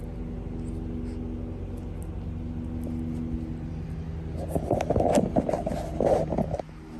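German Shepherd puppy suckling, with faint wet clicks over a steady low hum. About four and a half seconds in comes a louder rustle of fur against the microphone, lasting about two seconds.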